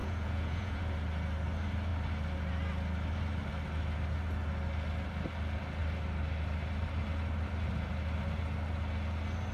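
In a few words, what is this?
excavator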